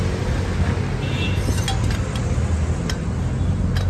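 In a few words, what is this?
flush canister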